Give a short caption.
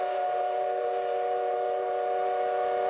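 A C11 steam locomotive's whistle blowing one long blast.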